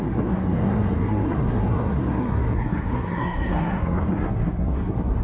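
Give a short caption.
Go-kart's motor running at speed, heard from on board, its pitch rising and falling as the kart speeds up along the straights and slows into corners.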